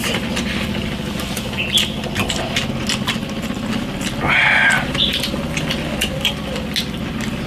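Close-up eating sounds: chewing, with chopsticks clicking against rice bowls and a plate of braised pork belly. About four seconds in there is one louder rasping sound, and a steady low hum runs underneath.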